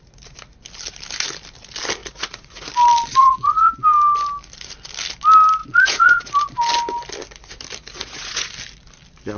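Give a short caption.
Trading-card packs being torn open, with wrappers crinkling and cards being handled.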